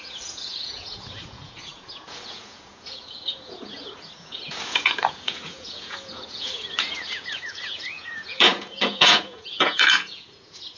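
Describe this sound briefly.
Wood fire crackling in a stove's firebox, with many small ticks over a steady hiss.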